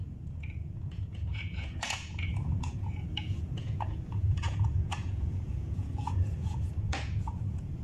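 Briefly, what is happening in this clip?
Scattered plastic clicks and knocks from handling and fitting the red plastic housing of a break-glass fire alarm manual call point, over a steady low hum.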